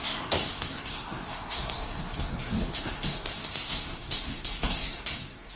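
Two pit bulls playing rough over a rope toy, their claws clicking and scrabbling on a hard floor in quick, irregular taps that die down near the end.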